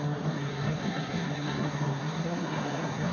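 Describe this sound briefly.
A new MBTA Red Line 1900-series subway train pulls into an underground station and runs along the platform. It makes a steady, loud rumble of wheels and traction motors over a low hum, with faint short high whines now and then.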